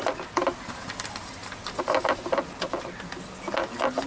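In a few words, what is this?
paper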